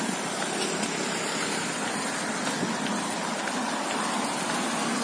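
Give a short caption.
City street traffic noise: cars passing.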